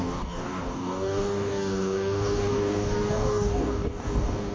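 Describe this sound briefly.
Jet ski engine running under way.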